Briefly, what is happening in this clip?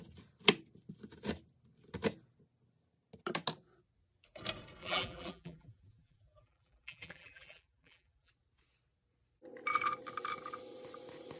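Kitchen knife chopping garlic and onion on a wooden cutting board: runs of quick, sharp chops with short pauses.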